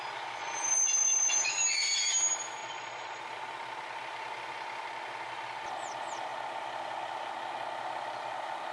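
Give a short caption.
KiHa 120 single-car diesel railcar running steadily in the distance, a low, even hum.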